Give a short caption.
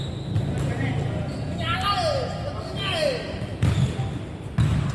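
Futsal ball being kicked and bouncing on a court inside a large covered hall: scattered sharp thuds that ring on in the hall.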